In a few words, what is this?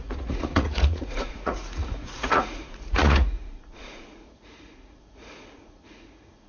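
thumps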